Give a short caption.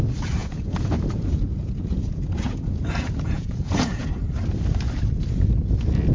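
Low rumble of wind on the microphone with scattered rustles and light knocks.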